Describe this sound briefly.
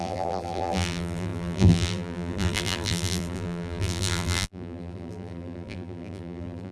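Water being handled in a ceramic mug for tea: liquid pouring and sloshing.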